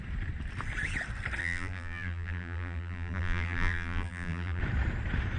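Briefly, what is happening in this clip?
Low, steady rumble of wind and choppy water on a small boat at sea.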